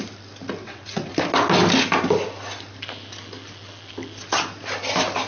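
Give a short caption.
A cat pawing and scratching at a cardboard box lid.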